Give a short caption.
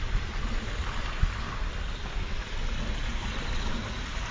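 Wind buffeting the microphone in gusty low rumbles over a steady rushing hiss.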